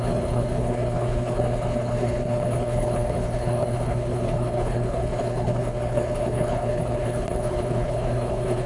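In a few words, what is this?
drill press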